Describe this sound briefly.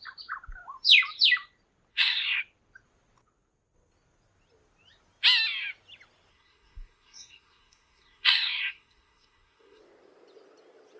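Golden-winged cacique (tecelão) singing.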